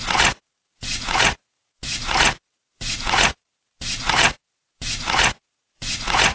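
Flip clock's number card flipping over seven times, once a second: each flip a short rustle ending in a sharp double click.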